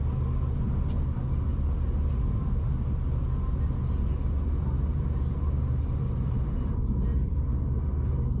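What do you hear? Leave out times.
Steady low rumble and hum of a V/Line passenger train heard from on board.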